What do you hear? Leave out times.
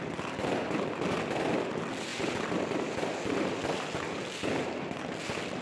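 New Year fireworks going off in a continuous barrage: many rapid, overlapping bangs from aerial shells and rockets bursting, with no pause.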